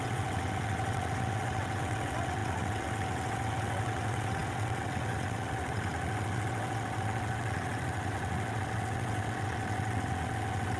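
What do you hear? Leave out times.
Diesel engine of an abra water taxi running steadily under way: a loud, even low drone with a constant higher hum over it.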